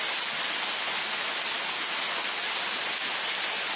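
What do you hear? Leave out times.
Heavy rain falling steadily onto flooded pavement, an even unbroken wash of pouring water.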